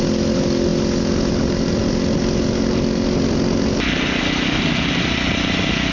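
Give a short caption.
Phatmoto Rover's 79cc four-stroke single-cylinder engine running.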